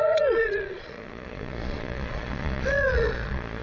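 A rider's voice calls out in a falling "oh" that trails off within the first second, with a sharp hand slap at the start as the riders high-five. After that, wind rumbling on the microphone, with one short vocal sound about three seconds in.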